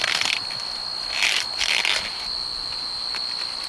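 Sweet-corn stalks and leaves rustling and crackling as ears of corn are pulled off by hand, in two short bursts.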